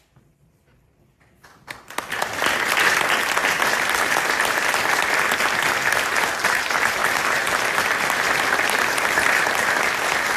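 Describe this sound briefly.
Audience applauding.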